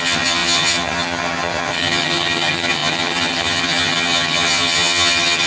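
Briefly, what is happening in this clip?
Metal lathe turning a steel ring with a carbide WNMG insert.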